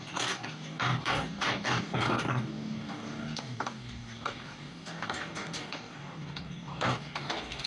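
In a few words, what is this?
metal clinking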